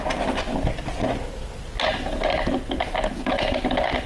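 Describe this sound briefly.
A hand working a plastic Play-Doh Diggin' Rigs Cutter toy, making a run of light plastic clicks and rattles.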